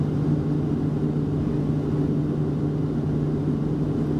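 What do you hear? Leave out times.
Boeing 737-300's CFM56-3 turbofan engines at taxi power, heard inside the cabin: a steady hum of a few held tones over a low rumble.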